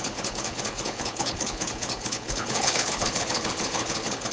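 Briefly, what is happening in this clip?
Baby Lock serger (overlock machine) running steadily, stitching piping cord between two layers of fabric. It makes a rapid, even stitching rhythm over a faint motor hum.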